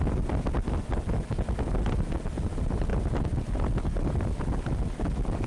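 A 1995 WeatherKing Select 10 5-ton central air conditioner's outdoor condenser running steadily just after startup, its condenser fan and Copeland reciprocating compressor going together. The fan's upward air blast buffets the microphone held over the top grille, giving a loud, rumbling rush.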